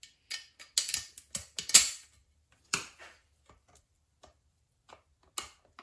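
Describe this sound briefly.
Hi-Blow septic air pump's cover being fitted back on by hand.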